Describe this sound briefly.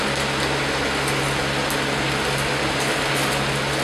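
Skewered eel fillets grilling over charcoal: a steady hiss with a couple of sharp crackles, over a steady low hum.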